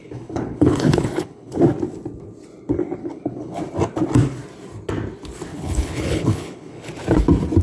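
Cardboard shipping box being handled and its flaps pulled open: irregular knocks, scrapes and rustles of cardboard, with a few sharper knocks along the way.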